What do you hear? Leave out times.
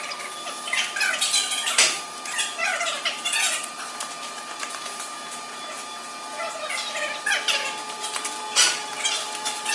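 Scattered metal clanks and knocks with some squeaks as an EMD SW7 locomotive truck frame, hanging from crane slings, is worked down onto its springs and traction motor assembly. A faint steady hum runs underneath.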